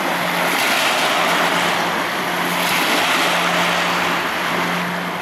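Small lake waves washing onto a sandy shore, the rushing swelling and fading every couple of seconds. A faint steady low hum sits underneath.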